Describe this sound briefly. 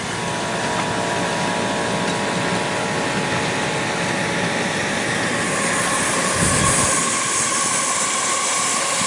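1.5-inch scale live steam locomotives running on 7.5-inch gauge track.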